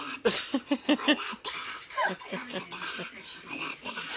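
A young boy's voice: a sharp, breathy cough-like burst about half a second in, then a quick run of short laughing, wordless vocal sounds.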